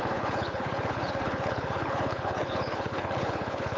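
Small motorbike engine running steadily while riding, a rapid even low putter with road and wind noise over it.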